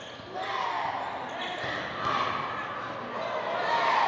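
Basketball bouncing on a hardwood gym floor during a game, with the voices and shouts of players and crowd over it.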